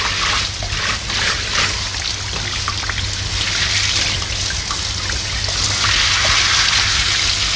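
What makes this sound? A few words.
running water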